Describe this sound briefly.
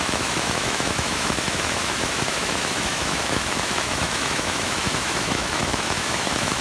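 Monster truck engines running at full noise in an arena, heard as a loud, steady, crackling roar so dense that it swamps the phone's microphone and shows no distinct engine note.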